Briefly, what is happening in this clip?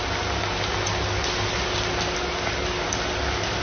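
Besan (gram-flour) pakoras deep-frying in hot oil in a pan.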